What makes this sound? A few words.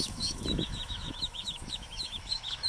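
duckling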